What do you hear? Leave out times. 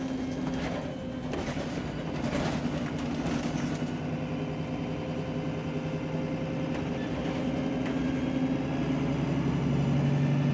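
Diesel engine of a Cummins-re-engined MAN 18.240LF single-deck bus, heard from the rear seats as the bus accelerates on the road.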